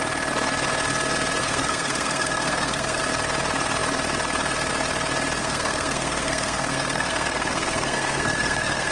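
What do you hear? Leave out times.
Helicopter in flight heard from inside the cabin.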